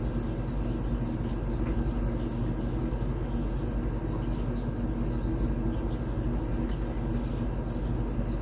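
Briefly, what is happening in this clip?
Crickets trilling steadily in a rapid high-pitched pulse over a low steady hum.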